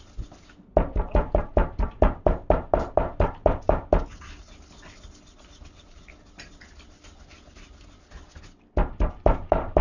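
Stone pestle pounding dried chilies and whole spices in a stone mortar to make curry paste: quick, regular thuds, about four a second, starting about half a second in. A quieter stretch follows, and the pounding picks up again near the end.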